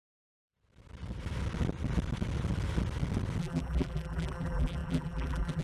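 Loud, gusty wind rumbling and buffeting on the microphone, starting suddenly about half a second in.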